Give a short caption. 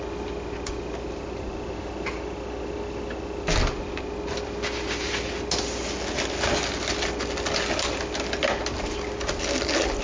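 Silicone spatula scraping and tapping against cups as thick hot-process soap batter is spooned out and stirred.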